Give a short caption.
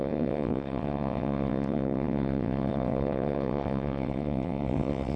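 AgustaWestland AW101 helicopter hovering, a steady deep drone of rotor and turbines that swells and eases a little in level.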